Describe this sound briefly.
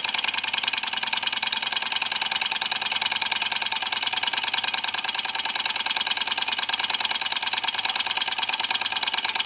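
Solar Engines Stirling beam engine model running: a fast, even mechanical clatter from its rocking beam, linkages and flywheels.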